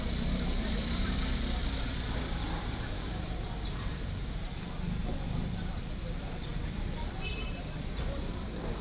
In front of the temple square, tourist